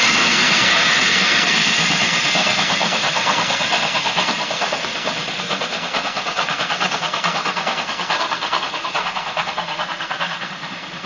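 Passenger coaches of a steam-hauled train rolling past with a rapid wheel clatter, fading steadily as the train draws away.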